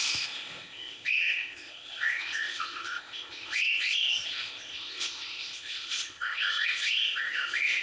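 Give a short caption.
Cockatiel chicks in a nest box calling, short repeated calls that come in irregular bunches.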